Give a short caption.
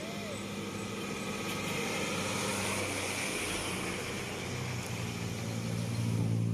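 Diesel engines of heavily loaded trucks, led by a Mitsubishi Fuso, running hard as they climb a grade and pass close by, with steady traffic noise.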